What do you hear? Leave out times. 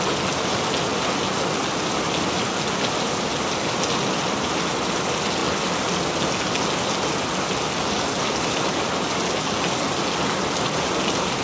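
Steady heavy rain: an even hiss of downpour with a fine patter of individual drops, unchanging throughout.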